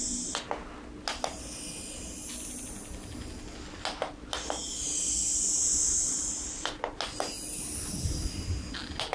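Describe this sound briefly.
Small plastic mist spray bottles being pumped close up.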